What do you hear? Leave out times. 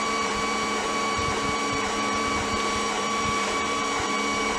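Steady electrical hum and whine made of several fixed tones over a faint hiss. It holds at one level throughout, with no clicks or other events.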